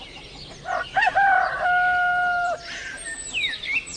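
A rooster crows once, a long call held steady about a second in, then small birds chirp.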